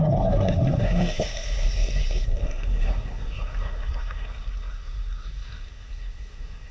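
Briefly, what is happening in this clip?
Air bubbling out of a diver's Jack Browne full-face mask, heard underwater: two long surges of bubbling with a steady tone of flowing air beneath them and a few sharp clicks.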